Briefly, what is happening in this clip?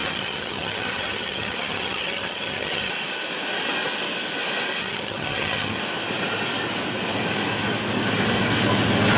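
Coal hopper cars of a freight train rolling past close by: a continuous roar of steel wheels on rail with clickety-clack over the joints.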